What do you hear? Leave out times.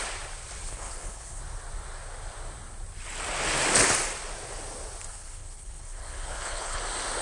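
Small, gentle waves breaking and washing up a sandy beach.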